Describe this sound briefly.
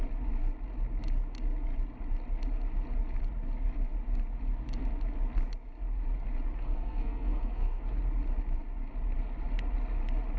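Wind buffeting the microphone of a handlebar-mounted camera on a moving bicycle, with the tyres running on wet pavement: a steady loud rumble with scattered small clicks.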